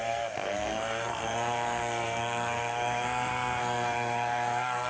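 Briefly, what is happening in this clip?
Stihl two-stroke chainsaw at full throttle, cutting steadily through the trunk of a bayur tree, its pitch wavering slightly under load.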